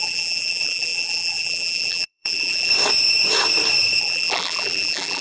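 A steady, high-pitched drone of insects. The sound cuts out briefly about two seconds in, and four short, sharp rustling sounds follow in the second half, the loudest near the end.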